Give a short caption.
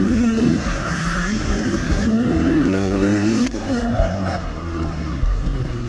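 Yamaha YZ250 two-stroke dirt bike engine heard on board, revving up and down as the rider accelerates and shifts.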